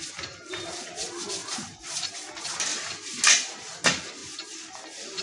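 Hands handling a household sewing machine and its thread, giving soft rubbing and light clicks, with two sharper clicks about three and a half and four seconds in.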